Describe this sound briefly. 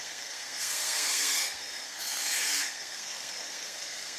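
150-grit sandpaper on a hand sanding block rubbing back and forth over the filler and paint of a plastic car bumper.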